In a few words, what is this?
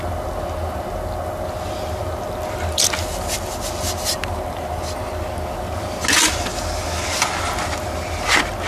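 scoop scraping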